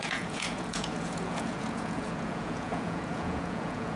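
A burger being picked up and handled by hand: a few light crackles in the first second or so, then only a steady hiss.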